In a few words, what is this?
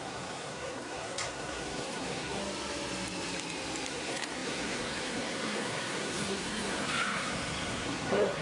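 heat press machine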